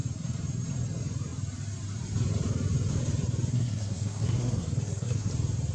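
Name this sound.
vehicle engine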